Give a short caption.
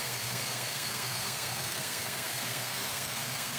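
A small campfire of thin sticks burning.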